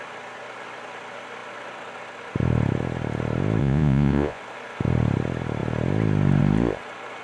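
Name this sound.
lathe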